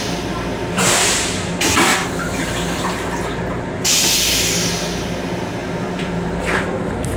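M7 railcar toilet flushing: three hissing sprays of rinse water into the stainless steel bowl, each fading away, with a loud clunk about one and a half seconds in. Under it runs the railcar's steady low rumble.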